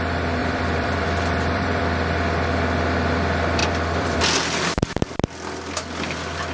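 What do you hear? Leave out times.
John Deere 2038R's three-cylinder diesel running steadily, driving a Frontier WC1105 PTO wood chipper.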